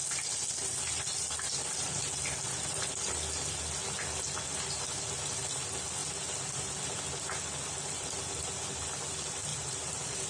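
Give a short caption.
Two breadcrumb-coated potato tikkis deep-frying in hot mustard oil: a steady hissing sizzle with scattered small pops.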